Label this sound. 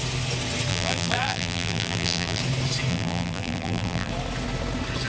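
car engine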